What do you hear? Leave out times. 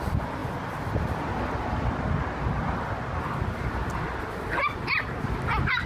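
Pumi puppies yipping in play.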